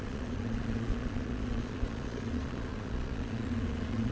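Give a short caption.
Caterpillar backhoe loader's diesel engine running steadily while the backhoe digs, its note swelling and easing as the arm works.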